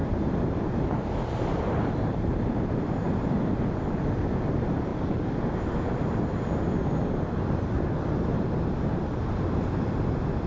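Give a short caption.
KTM 990 Super Duke's V-twin engine running at a steady cruising speed, heard from the rider's helmet under heavy wind rush over the microphone.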